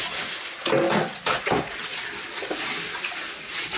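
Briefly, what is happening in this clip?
Water sloshing and splashing in a plastic basin while a sponge scrubs loosened burnt-on carbon off the outside of a metal baking tray, with several sharper splashes along the way.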